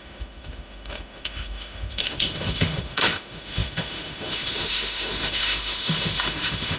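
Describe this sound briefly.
Paper being handled on a desk: a sticker sheet and planner pages rustling and sliding, with scattered sharp taps and clicks.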